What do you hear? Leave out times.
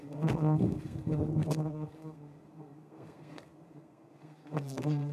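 Disturbed wild honeybees buzzing, a steady, dense hum of many bees close to the microphone. A few loud knocks and rustles break in.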